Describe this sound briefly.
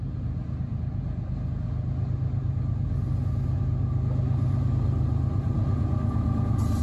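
Freight cars rumbling and clacking over the rail joints as a train rolls past.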